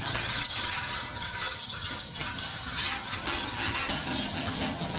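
Krampus costume bells clanking and jangling steadily as a group of masked devils moves along, with a low rumble underneath from about three seconds in.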